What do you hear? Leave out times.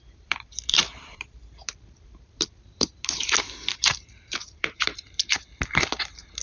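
Slime being worked by hand, giving sticky clicks and pops.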